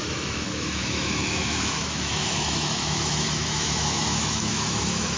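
A steady low engine drone under an even background hiss.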